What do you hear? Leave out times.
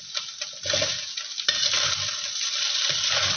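Rice vermicelli frying in a hot wok: a steady sizzle with the metal spatula scraping and turning the noodles.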